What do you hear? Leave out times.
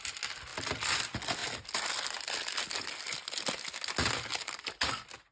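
Plastic candy wrappers and sweet packets crinkling and rustling as they are handled and opened.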